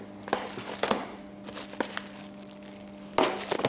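Motorcycle parts and packaging being handled while unpacking a shipping crate: a few sharp, separate knocks and clatters, the loudest about three and a half seconds in.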